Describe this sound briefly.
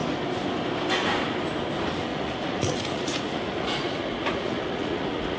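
Steady kitchen background noise with sharp clinks and knocks of a stainless steel mixing bowl being handled and set down on a stone counter, three in all.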